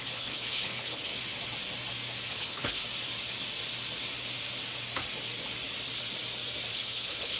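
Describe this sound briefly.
Steady sizzling hiss of butter heating in a hot frying pan, with a few faint clicks.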